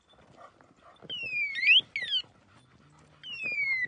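A poisoned dog in its death throes giving high-pitched falling cries. There are three cries, each under a second long, and a short rising one overlaps the end of the first.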